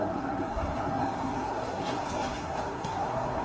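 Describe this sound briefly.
Tram running on its rails.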